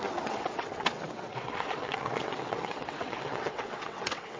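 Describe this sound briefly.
Skateboard rolling on pavement and concrete, its wheels making a steady rolling noise. Sharp clacks of the board striking the ground come now and then.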